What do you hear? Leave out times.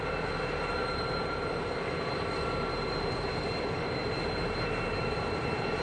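Pacific National 81 class and BL class diesel-electric locomotives rolling slowly past, engines running, with a steady high-pitched whine over the engine rumble.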